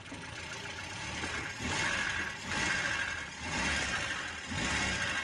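Mitsubishi Colt T120's four-cylinder petrol engine running, revved in a string of short throttle blips about once a second from about one and a half seconds in, while its ignition timing is set by turning the distributor.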